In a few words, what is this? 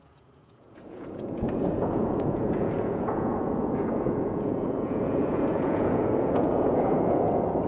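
rumble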